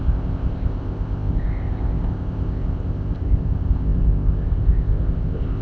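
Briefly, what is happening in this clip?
Outdoor city ambience: a steady low rumble, with faint voices of people passing.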